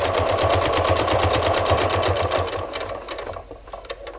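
Electric sewing machine top stitching the edge of a fabric coaster, running at a fast, even stitch rate, then stopping about three seconds in; a few faint clicks follow.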